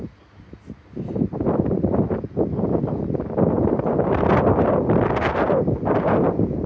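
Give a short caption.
Nottingham Express Transit light-rail tram running.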